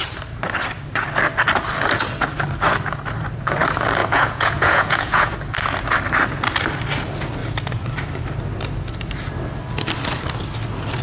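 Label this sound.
scissors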